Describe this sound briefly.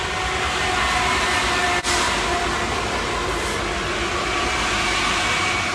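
Freight train hauled by diesel locomotives passing close by.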